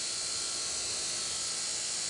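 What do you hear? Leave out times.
Bench grinder running with a wire wheel scrubbing rust off a steel Estwing hammer held against it: a steady motor hum under a hissing scrape.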